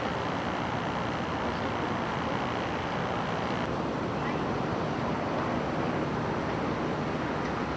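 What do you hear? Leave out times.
Steady rushing roar of wind buffeting a camcorder microphone on an open-air skyscraper rooftop.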